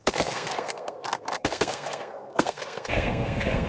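A rapid volley of shotgun blasts from several duck hunters firing together, a string of sharp cracks over about two and a half seconds.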